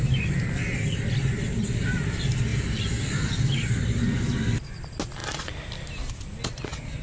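Birds chirping over a steady low background rumble. After a cut about four and a half seconds in, a spade strikes into hard earth, a handful of sharp knocks about a second apart.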